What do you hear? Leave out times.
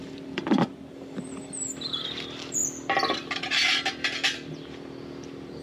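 Short, high bird chirps now and then over a steady low hum.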